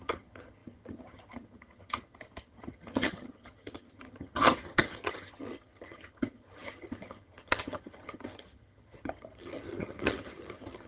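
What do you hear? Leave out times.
Cardboard packaging being opened and handled, with plastic wrapping crinkling.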